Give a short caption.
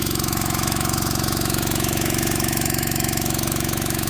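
Small gasoline engine driving a gold dredge's water pump, running steadily at a constant speed.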